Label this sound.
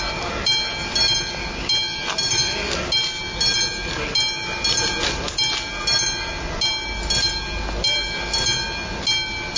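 level crossing bell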